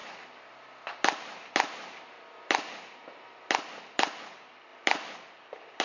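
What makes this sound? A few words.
gunshot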